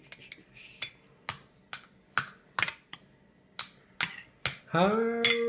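A spoon clinks and taps against a stainless steel baby bowl in short, sharp clicks, about two a second. About four and a half seconds in, a voice starts holding one steady note.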